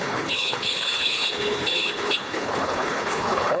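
Old Honda motorcycle's small engine running at idle with its exhaust noise, while a vehicle horn beeps for about two seconds starting half a second in, briefly broken up.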